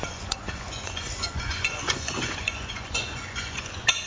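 Scattered, irregular clinks of cutlery and dishes from a room of diners, over low steady room noise.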